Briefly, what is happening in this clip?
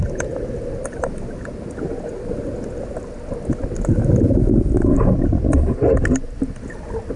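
Water sloshing and lapping against a GoPro's waterproof housing as it bobs in and out of the surface: a muffled, uneven churning that swells and fades, with small knocks against the case.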